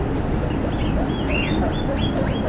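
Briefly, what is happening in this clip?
Guinea pigs squeaking.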